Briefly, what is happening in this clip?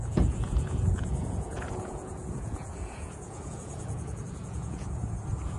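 Steady high-pitched buzz of insects.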